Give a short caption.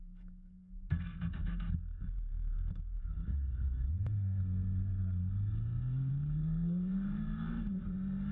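Engine of a small track vehicle, heard onboard.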